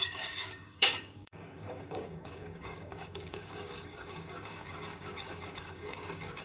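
Metal spoon stirring agar-agar jelly liquid in a metal pot on the stove, scraping round the bottom of the pot. About half a second in comes one sharp knock, after which the stirring goes on more quietly and steadily.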